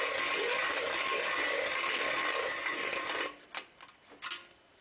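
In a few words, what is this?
valve seat cutter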